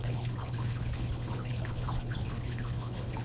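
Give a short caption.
Water dripping and trickling over a steady low hum.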